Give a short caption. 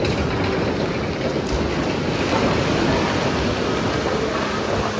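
Iron ore crushing plant at work.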